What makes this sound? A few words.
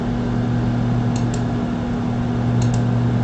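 computer mouse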